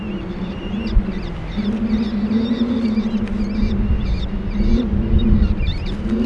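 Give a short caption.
Eleonora's falcons calling at the nest.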